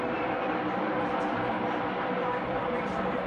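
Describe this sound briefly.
A pack of NASCAR race trucks' V8 engines at full throttle, taking the green flag.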